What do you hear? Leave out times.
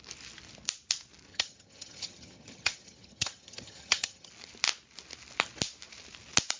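Small-bubble plastic bubble wrap being popped between the fingers.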